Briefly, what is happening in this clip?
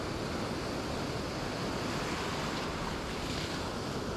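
Ocean surf breaking and washing over a sandy beach, a steady noise with wind buffeting the microphone.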